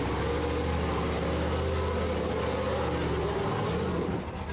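Race car engine running at a loud, steady idle in a garage, its note shifting and the level dipping briefly near the end.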